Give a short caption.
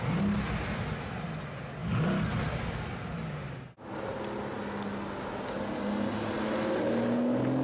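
High-performance supercar engines revving and accelerating hard in a series of short clips, each cut off suddenly. The first is a Ferrari Enzo's V12 pulling away in traffic, its pitch climbing through the gears and dropping at each shift.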